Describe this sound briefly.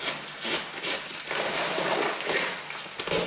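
Irregular rustling and crinkling as a textile motorcycle jacket is handled and turned over. Scattered clicks run through it.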